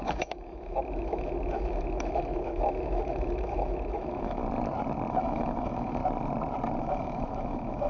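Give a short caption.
Riding noise from a camera mounted on a road bike on a climb: a steady rush of wind over the microphone with tyre-on-tarmac rumble.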